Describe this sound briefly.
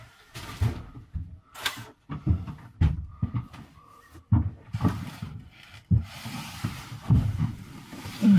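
A large white cabinet being carried and bumped out of a small room: a string of irregular knocks, thumps and scrapes.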